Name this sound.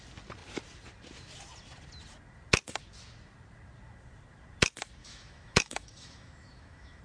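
rifle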